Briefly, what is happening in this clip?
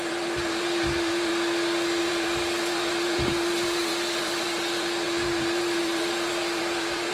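Ridgid shop vac running steadily with a constant hum over a loud rush of suction, vacuuming debris off a floor. There are occasional short knocks throughout.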